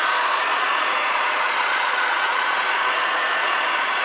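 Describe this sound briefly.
Kobalt electric heat gun running steadily, its fan blowing a constant hiss of hot air with a faint whine, as it preheats a plastic door handle before vinyl wrapping.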